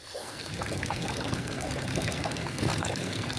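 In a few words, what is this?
stream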